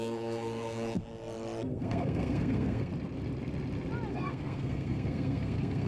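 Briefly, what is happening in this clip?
Engine of a large scale model aircraft running with its propeller.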